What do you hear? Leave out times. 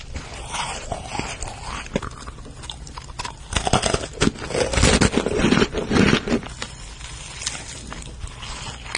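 Close-miked eating of filled macarons: crisp shells crunching with each bite, with chewing and wet mouth sounds in between. One of the macarons is rolled in crunchy fruity cereal. Many sharp crunch clicks, with a few clusters of louder crunching.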